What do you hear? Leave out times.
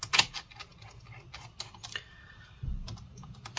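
Scattered small clicks and taps of plastic and metal laptop parts being handled and pressed into place inside an open laptop.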